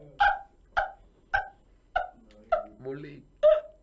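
A man laughing hard in short breathy bursts, about two a second.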